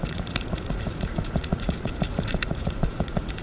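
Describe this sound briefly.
Underwater ambience picked up through a camera housing: a steady hiss with many scattered sharp clicks and crackles.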